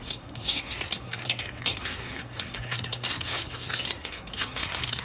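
Metal spatula scraping and clattering in an aluminium wok as crabs, mussels and prawns are tossed and stirred, with shells clinking against each other and the pan. The clatter is dense and irregular, over a low steady hum.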